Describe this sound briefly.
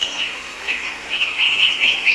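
Small songbirds singing in a continuous chorus of rapid chirps and trills.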